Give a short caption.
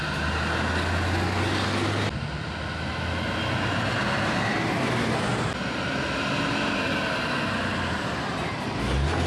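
IVECO Euromidi LE coach buses driving past one after another, their diesel engines running with tyre and road noise as each one nears and passes. The sound changes abruptly several times where one bus's pass gives way to the next.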